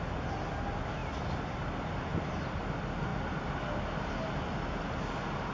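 Steady low outdoor rumble of harbourside ambience with no single clear source, and faint high chirps now and then.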